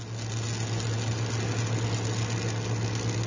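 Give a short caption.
Electric welding arc hissing and crackling in long runs on an aluminium boat hull, over a steady electrical hum from the welder.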